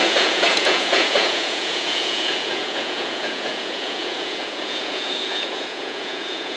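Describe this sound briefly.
Container freight train running away on the rails, with a JR Freight EF210 electric locomotive as the banker at its tail, steadily fading into the distance.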